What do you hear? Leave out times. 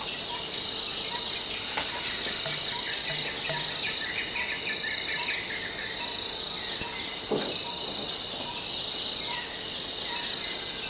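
Jungle insect chorus: several insects trilling steadily at high pitch.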